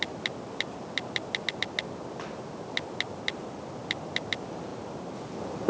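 Phone keyboard clicks: short, sharp ticks at one pitch, coming in quick irregular runs as a message is typed on the phone. Near the end, three loud knocks on a glass door follow in quick succession.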